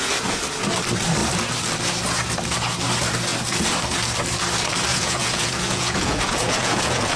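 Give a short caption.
Plastic bag and plastic sheeting crinkling and rustling, with many small crackles, as plastic-gloved hands press and knead a crumbly mixture.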